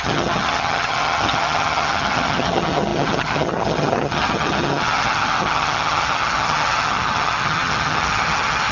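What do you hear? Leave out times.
Case 2090 tractor's six-cylinder diesel engine running steadily under load as it pulls a field cultivator through the soil, with wind buffeting the microphone in gusts.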